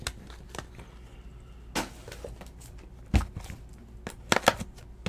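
Cards and a sealed cardboard hobby box being handled on a table: scattered light taps and clicks, a dull thump a little before three and a half seconds in, and a quick cluster of clicks about four and a half seconds in.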